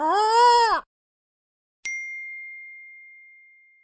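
Audio logo sting: the last, long note of a rooster crow arches up and down in pitch and stops about a second in. About two seconds in, a single bright bell-like ding strikes and rings out, slowly fading.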